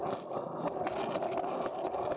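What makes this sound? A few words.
skateboard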